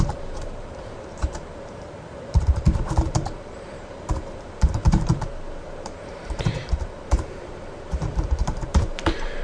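Computer keyboard being typed on in several short bursts of keystrokes, with pauses of a second or so between bursts.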